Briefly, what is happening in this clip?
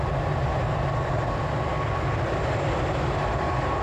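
Airbus A380-861's four Engine Alliance GP7200 turbofans running as the jet taxis, a steady whine over a low rumble.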